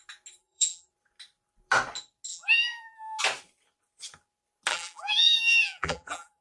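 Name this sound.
kitten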